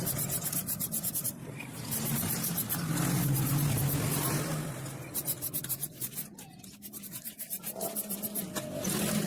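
Aerosol spray-paint can hissing onto a motorcycle wheel rim, mixed with rubbing and runs of rapid ticks as the wheel is turned by hand.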